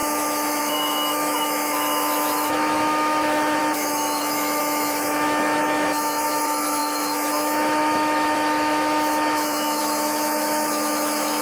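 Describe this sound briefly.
Corded electric drill boring holes into an Indiana limestone slab, the holes for splitting the stone with feathers and wedges.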